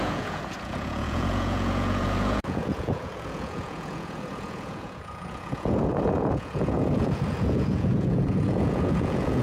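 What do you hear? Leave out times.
JCB 3DX backhoe loader's diesel engine running under load. A long, loud rush of loose soil and gravel is tipped from its loader bucket into a steel tipper truck body.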